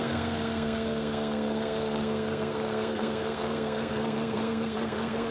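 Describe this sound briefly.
Pro stock diesel pulling truck, a Dodge Ram with a Cummins inline-six diesel, running flat out under heavy load as it drags the weight sled. It makes a steady drone with a high whistle over it, and its pitch creeps up and wavers slightly as it goes down the track.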